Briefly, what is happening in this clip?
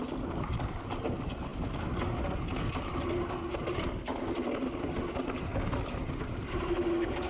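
Trek Slash full-suspension mountain bike riding fast down a dirt trail.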